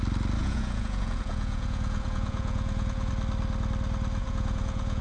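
BMW R1200GS Adventure's flat-twin boxer engine idling steadily with the bike standing still.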